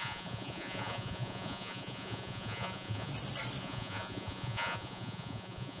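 Fried rice sizzling in a hot pan with a steady hiss, while a spatula scrapes and stirs through it in short, irregular strokes.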